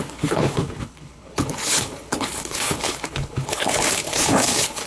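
Plastic shrink wrap being torn and crumpled off a sealed trading-card hobby box, in irregular crinkling bursts with short pauses between them.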